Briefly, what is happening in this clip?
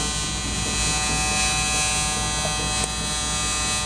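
TIG welding arc buzzing steadily as a seam is welded on 18-gauge sheet metal.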